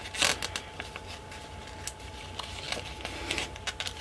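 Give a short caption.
Vinyl sticker sheet being handled and flexed while a small sticker is peeled off with tweezers.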